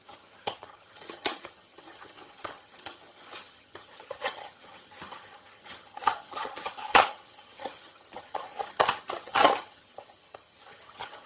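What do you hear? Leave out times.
A cardboard mailer being slit open with a Leatherman multitool's knife blade and the cardboard torn apart by hand: a run of irregular scraping, cutting and ripping sounds.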